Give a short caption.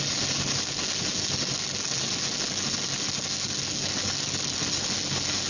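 Robotic MIG welding arc crackling and hissing steadily as the robot's wire-fed torch welds a steel forklift mast.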